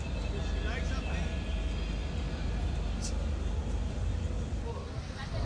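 Open-air market ambience: a steady low rumble with faint, distant voices in the background.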